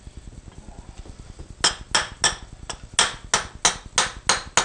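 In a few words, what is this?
hammer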